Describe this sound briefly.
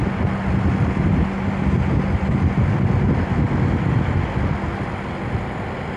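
Wind buffeting the microphone in irregular low gusts over a steady outdoor rumble of distant traffic.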